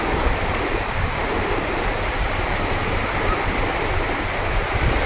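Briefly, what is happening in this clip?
Small waves washing in over a shallow, flat sandy beach: a steady wash of surf, with a flickering low rumble of wind on the microphone underneath.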